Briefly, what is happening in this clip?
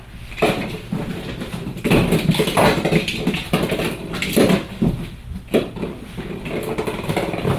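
Small light plastic balls clattering, bouncing and rolling on a hardwood floor, with kittens' paws scampering after them: irregular clicks and knocks, a few of them sharper.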